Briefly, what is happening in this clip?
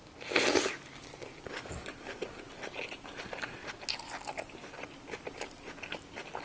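Close-miked eating of an In-N-Out cheeseburger: a run of bites and steady chewing, with about half a dozen louder bites spread through.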